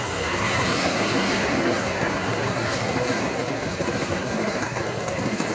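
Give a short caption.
Passenger train running past on the track, its wheels rumbling and clattering on the rails.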